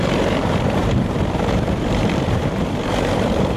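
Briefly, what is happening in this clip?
CH-53 heavy-lift helicopter hovering low overhead while picking up a slung load. Its rotor and turbines make a steady, dense noise with a faint regular beat.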